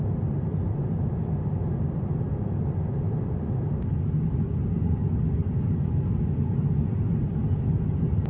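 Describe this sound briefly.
Airbus A350-900 airliner cabin noise: a steady, low rumble that holds even throughout.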